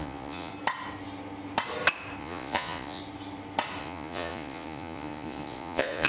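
A metal bar knocking on a steel moulding flask and its packed moulding sand, about nine sharp, irregular strikes with a short metallic ring. A steady machine hum runs underneath.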